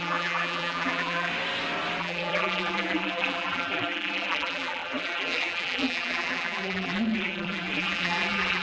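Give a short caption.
Racing car engines running hard as several cars accelerate and pass, the pitch rising and falling over and over.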